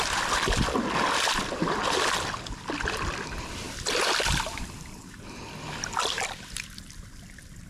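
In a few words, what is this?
water splashing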